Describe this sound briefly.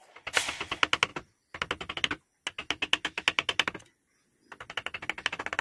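Flat wood-carving chisel cutting into a hardwood relief in short strokes, each stroke a burst of rapid clicking as chips lift, repeating with brief pauses.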